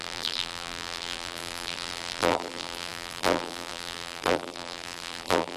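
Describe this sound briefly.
Hand strikes slapping down on a small sandbag lying on a concrete bench, in kung fu hand-conditioning training.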